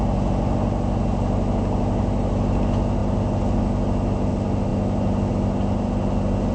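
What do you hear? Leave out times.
Tecnam P2010's piston engine and propeller running steadily at low power while the plane taxis.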